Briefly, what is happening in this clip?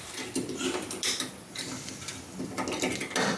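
Hand tools and small metal parts clicking, clinking and rattling irregularly as a power door lock actuator is fitted inside a car door.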